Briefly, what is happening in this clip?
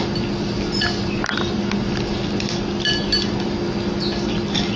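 Dry cat food and white ceramic bowls clinking and rattling as two cats eat, in scattered small clicks over a low steady hum.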